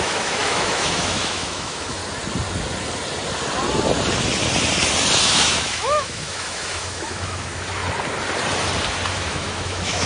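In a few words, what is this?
ocean waves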